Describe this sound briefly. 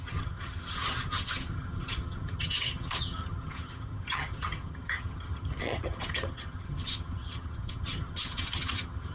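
Irregular scrapes, rubs and light clicks from hands cleaning and handling a coilover damper's shaft and its parts.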